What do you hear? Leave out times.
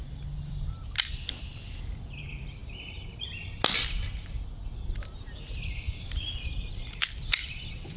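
Sig P365 4.5 mm (.177) CO2 blowback BB air pistol firing a string of sharp shots in irregular groups, about fifteen in all.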